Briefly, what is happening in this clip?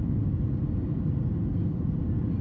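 Steady low cabin rumble of a Boeing 737 MAX 8 climbing out after takeoff, its CFM LEAP-1B engines at climb power and the flaps still extended, heard inside the cabin at a window seat over the wing, with a faint steady hum above it.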